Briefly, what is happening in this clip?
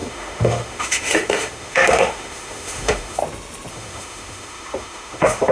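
Kitchen handling noises as spice containers are picked up, shaken and set down on the counter: irregular taps, clicks and clatters.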